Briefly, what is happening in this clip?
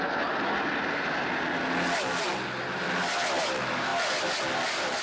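NASCAR Sprint Cup stock cars racing past at full speed, their V8 engines running flat out in a continuous, loud wall of sound. One car after another goes by in quick succession, each engine note falling in pitch as it passes.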